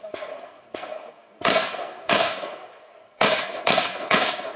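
Rapid .40 S&W pistol shots from a Rock Island Armory Pro Ultra Match HC 40 firing major-power-factor loads. Two fainter reports come in the first second, then a loud pair of shots, then three in quick succession about half a second apart. Each shot is followed by a long echoing decay.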